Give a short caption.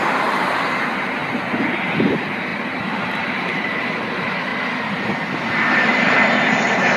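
easyJet Airbus A320 jet airliner on final approach, gear down, passing low overhead.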